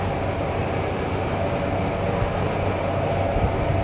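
Heavy-duty shrink-wrap tunnel running: steady noise of its fans and roller conveyor.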